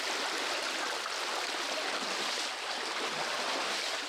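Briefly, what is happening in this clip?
Fast-flowing stream rushing and churning around rocks: a steady rush of water.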